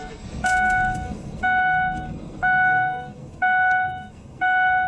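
2004 Ford F-150 dashboard warning chime ringing six times, about once a second, each ding clear and quickly fading, with the freshly started 4.6L V8 idling underneath.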